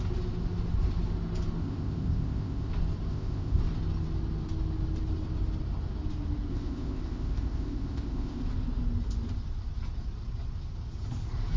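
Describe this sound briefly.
Karosa C734.20 bus's diesel engine heard from inside the cabin while driving, over a heavy low road rumble.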